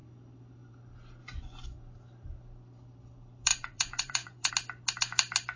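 Handling noise from the MFJ-553 straight telegraph key, then its lever being worked by hand: about a dozen sharp mechanical clicks of the key's metal contacts over two seconds, with no sidetone.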